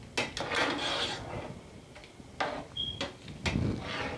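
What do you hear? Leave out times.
Long metal spoon stirring and scraping minced meat in a large metal cooking pot, with a series of sharp clinks and knocks as the spoon strikes the pot's side and rim. The meat is being stirred so that its water cooks off.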